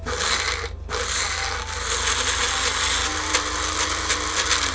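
Small personal cup blender with a cross blade running on edamame and a little simmering liquid, grinding them to a paste. It gives a short burst that stops about a second in, then a longer steady run. The chef thinks the mix is a bit too thick to turn over well.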